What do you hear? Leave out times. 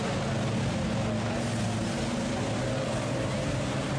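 GT3 race car engines running at low, steady revs as the cars pass slowly under the safety car, over a steady hiss from the wet track.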